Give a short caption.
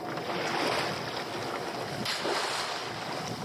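Lobster pots being hauled aboard and handled on a small open boat: scattered knocks and rattles of the netted pot frames against the hull, over steady wind and sea noise.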